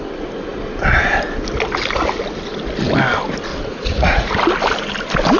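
Water splashing and sloshing in a shallow creek as a hooked trout is worked toward a landing net, over the steady rush of the stream.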